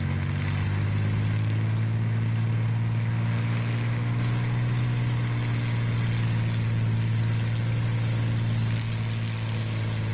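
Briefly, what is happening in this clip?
Rolls-Royce Merlin V12 aero engine running on a test stand.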